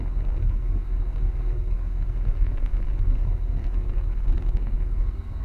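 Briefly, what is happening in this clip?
Steady low rumble of a passenger train running, heard from inside the carriage.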